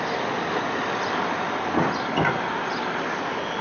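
Street traffic noise: a steady background of road vehicles, with faint walking footsteps about once a second and two sharp knocks about halfway through.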